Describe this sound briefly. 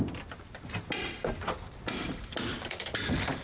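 Scattered wooden knocks and clatter as old wooden window frames are handled during window removal.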